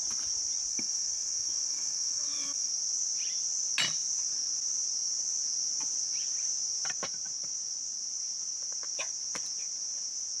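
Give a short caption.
Steady high-pitched insect chorus, with a few single knocks.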